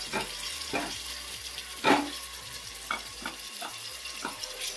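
Onions and ginger-garlic paste frying in oil in a pan, sizzling steadily, with a spoon scraping and knocking against the pan about seven times as the fresh coriander and mint are stirred in; the loudest stroke comes about two seconds in.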